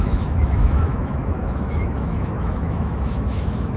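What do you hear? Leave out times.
A cat licking its fur close to the microphone: soft, irregular tongue clicks over a steady low rumble, with a constant high insect trill behind.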